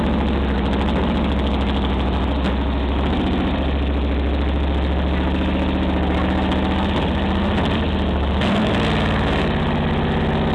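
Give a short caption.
Cheetah race car's V8 with open velocity stacks idling loudly, its revs shifting a couple of times.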